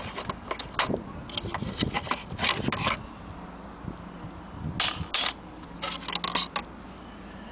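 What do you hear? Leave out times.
Irregular clicking and clattering of a small wooden mantel clock case and its brass movement being handled and turned over, in two bursts.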